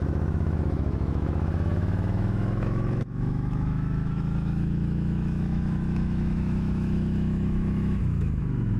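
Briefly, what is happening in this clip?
Yamaha V-Star 1300 V-twin engine running at road speed, heard from the rider's seat with steady wind noise.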